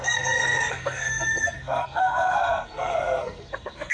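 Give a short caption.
Red junglefowl roosters crowing one after another, with clucking between the crows.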